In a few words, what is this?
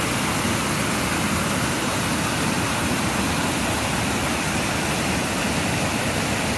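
waterfall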